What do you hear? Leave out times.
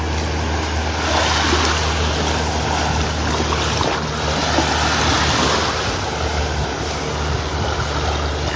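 Small waves washing onto a sandy beach.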